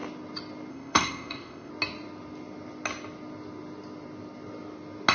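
Metal spoon clinking against a glass bowl: a handful of short, sharp clinks spread out, the two loudest close together near the end.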